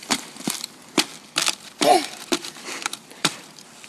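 Thin ice on a frozen puddle cracking and snapping under a child's sneakers as he steps on it, a run of sharp cracks about two a second that stops about a second before the end.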